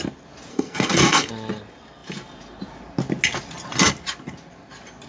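Tools and parts clattering on a workbench as they are picked up and moved about: several sharp knocks and clinks, a group about a second in and the loudest about four seconds in.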